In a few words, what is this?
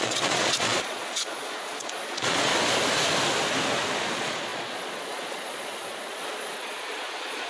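ocean waves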